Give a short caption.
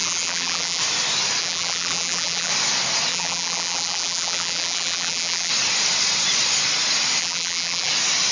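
A huge murmurating flock of common starlings, its massed calls and wingbeats blending into a dense, steady hiss.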